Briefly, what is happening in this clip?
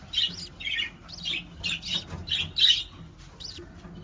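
Budgerigars chirping in a nest box: many short, irregular chirps, repeated throughout.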